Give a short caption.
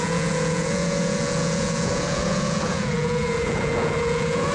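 Brushless motors and propellers of a 5-inch FPV quadcopter, an iFlight Nazgul Evoque F5, whining in flight, with wind rushing over the microphone. The motor pitch wavers with the throttle and climbs a little late on.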